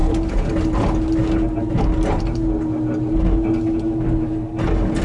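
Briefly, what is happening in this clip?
Timber truck's hydraulic loading crane in operation: a steady whine with irregular knocks and clicks over a low rumble.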